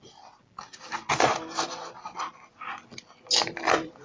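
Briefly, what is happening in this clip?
Large sheets of glitter cardstock being lifted and shuffled by hand: paper rustling and scraping.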